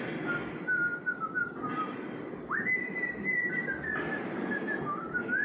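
A person whistling a tune: a thin line of held and sliding notes, with a quick upward slide to a longer held note about three seconds in.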